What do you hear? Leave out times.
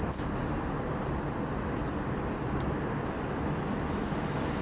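Steady road traffic noise from the busy streets far below, an even hum with an uneven low rumble.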